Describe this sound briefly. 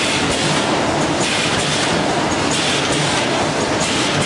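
Automatic packaging line running: a vertical form-fill-seal bagging machine and its conveyors make a loud, continuous mechanical clatter.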